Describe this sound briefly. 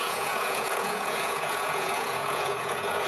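Hand-cranked coffee grinder.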